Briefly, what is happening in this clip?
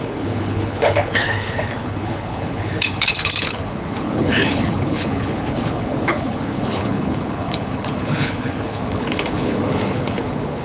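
Metal clanks and rattles from a Toyota Celica's old exhaust pipe and catalytic converter being worked loose by hand from its seized joint.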